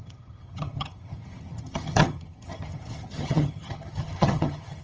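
A cardboard shipping box being opened by hand: packing tape slit and the flaps pulled open, with rustling cardboard and a handful of sharp knocks and scrapes, the loudest about two seconds in and near the end.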